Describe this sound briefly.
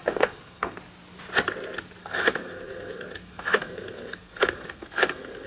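Desk telephone being picked up and dialled.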